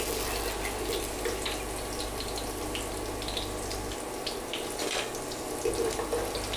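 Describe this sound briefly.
Battered chilli fritters deep-frying in hot oil in a kadai: a steady sizzle and bubbling with scattered crackles, and now and then the clink of a metal slotted spoon against the pan.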